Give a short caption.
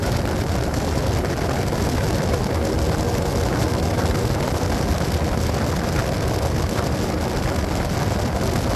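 Motorcycle at highway speed: steady engine drone mixed with wind rush on the microphone, unchanging throughout.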